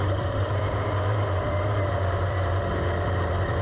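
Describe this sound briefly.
Dirt-track race car engine heard from inside the cockpit, running loud and steady at speed, its pitch rising and falling slightly a few times.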